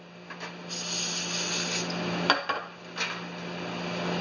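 An aerosol spray can hisses in one burst of about a second, cleaning a carburetor part. A couple of sharp knocks follow as the can and parts are handled on a metal tray.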